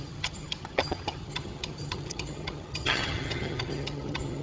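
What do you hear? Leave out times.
Vintage miniature Black Forest wall clock, weight-driven, ticking fast and evenly as its swinging-girl pendulum swings, with a few louder clicks standing out.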